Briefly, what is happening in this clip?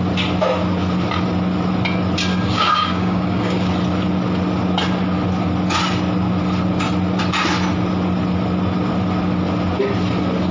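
Steady mechanical hum of kitchen machinery with a constant low drone, with a few scattered clicks and clinks.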